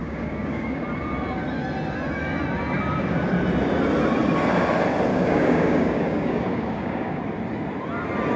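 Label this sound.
roller coaster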